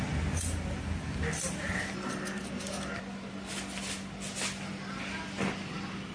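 Barber's scissors snipping wet hair, a few crisp snips about a second apart, over a steady low hum. A single louder click comes near the end.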